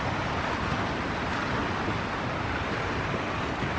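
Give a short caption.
Fountain water spilling over a series of low brick ledges into shallow pools: the steady rushing splash of small cascades.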